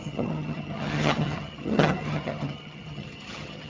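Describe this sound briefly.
Tissue paper rustling and a cardboard shipping box being handled, with sharp crinkles and knocks.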